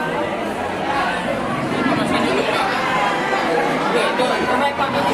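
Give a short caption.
Steady chatter of many students talking at once, overlapping voices with no single speaker standing out.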